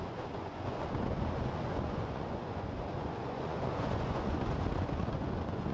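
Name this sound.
wind noise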